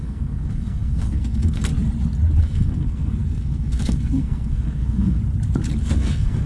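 Steady wind rumble on the microphone aboard a small outrigger fishing boat, with a few light knocks or splashes against the hull.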